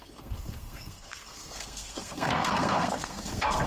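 Pit bull puppies scuffling on a wooden deck, paws tapping on the boards, then a short, harsh burst of puppy growling and snarling about two and a half seconds in, with a brief higher cry near the end.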